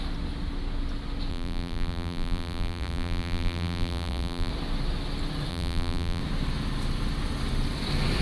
Changbin Township, Taiwan - In the convenience store door
In the convenience store door
Changbin Township, 花東海岸公路2號, September 2014